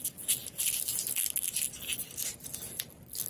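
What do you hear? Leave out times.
Electrical tape being pulled off the roll and wrapped around small plastic split loom on a wire, giving faint, irregular crackling and tearing.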